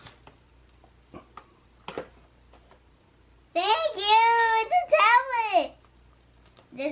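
A young child's excited, high-pitched cries, a couple of drawn-out rising-and-falling calls about three and a half seconds in, with a shorter call a second later. Before them, a few faint clicks as the cardboard box is handled.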